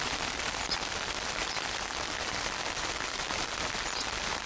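Steady rain falling onto floodwater: an even hiss with many scattered small drop ticks.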